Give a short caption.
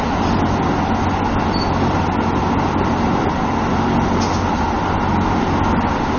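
Keisei 3050-series electric train running at speed, heard from the driver's cab: a steady rumble of wheels and traction motors.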